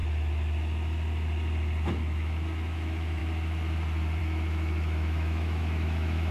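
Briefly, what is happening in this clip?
Hino truck's diesel engine pulling hard in low gear up a steep hairpin, a steady low drone that grows louder as the truck comes close.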